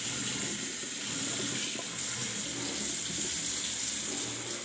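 Kitchen tap running steadily into a clear jar held under it at a stainless steel sink, the water splashing into the jar.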